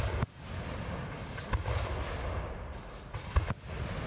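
Aerial firework shells bursting in a display: about five sharp bangs, two of them close together near the end, over a continuous rushing hiss between the reports.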